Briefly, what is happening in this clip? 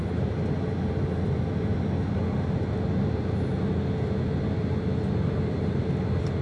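Cabin noise of an Embraer 190 airliner climbing out after takeoff: its two CF34 turbofan engines and the rushing airflow make a steady low drone with a faint thin whine above it.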